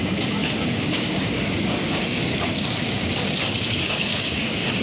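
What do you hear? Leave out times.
A passenger train running at speed, heard from inside the carriage: a steady rumble and rattle of the wheels on the track, with scattered light clicks.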